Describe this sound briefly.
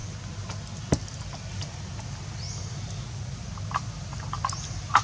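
Outdoor ambience.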